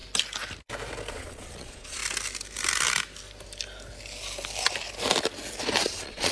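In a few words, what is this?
freezer frost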